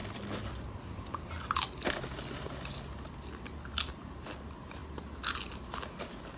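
Someone chewing popcorn, with a few faint, scattered crunches.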